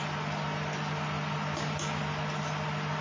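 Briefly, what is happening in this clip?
A steady low machine hum, like a fan or kitchen appliance, runs throughout.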